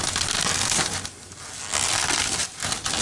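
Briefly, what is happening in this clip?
Brand-new vegetable-tanned leather billfold wallet creaking and rustling as it is flexed, folded and worked by hand right up against the microphone. There are several separate bursts.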